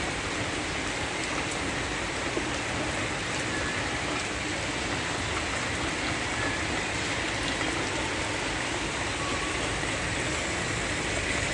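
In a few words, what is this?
rain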